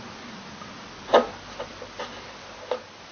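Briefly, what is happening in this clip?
Small sharp clicks and taps of tools and small wooden pieces being handled on a workbench.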